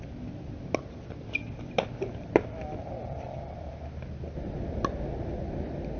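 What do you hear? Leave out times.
Pickleball rally.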